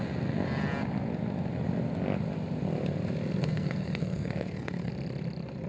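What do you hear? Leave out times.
Racing quad ATV engines revving, the pitch wavering up and down with the throttle.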